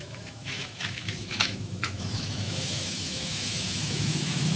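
A few light clicks and clinks as the small brass burner of an antique hot-air table fan is handled, then a steady hiss that starts about two and a half seconds in and holds.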